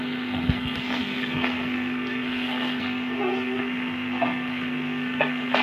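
Steady electrical hum, with a few faint short squeaks and clicks as a toddler handles and blows into a latex balloon.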